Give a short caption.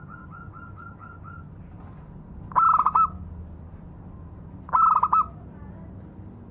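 Zebra dove (perkutut) cooing.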